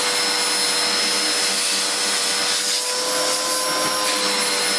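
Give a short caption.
Dyson DC04 vacuum cleaner running steadily while its brush tool is worked over a dirty fabric filter, with a steady motor whine that wavers slightly in pitch.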